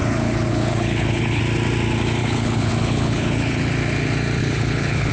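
Small gasoline engine of a concrete hoist (malacate) running steadily at constant speed.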